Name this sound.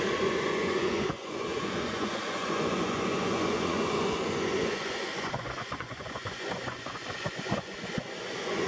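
heater fan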